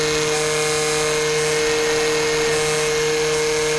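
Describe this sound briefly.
Brushless electric motor and propeller of an FPV model plane, heard from the onboard camera, whining at a steady pitch under constant throttle.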